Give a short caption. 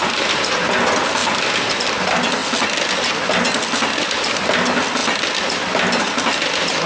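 Dimter ProfiPress high-frequency gluing press line running: a steady, dense clatter of many small metallic clicks from the machine's feed and rollers.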